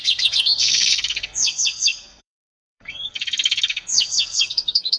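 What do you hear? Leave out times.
Canary × goldfinch mule singing: long phrases of fast trills and rapidly repeated high notes, broken by a few short pauses.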